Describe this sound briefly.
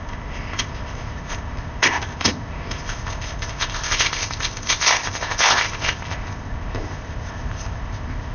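Hockey card packs being opened.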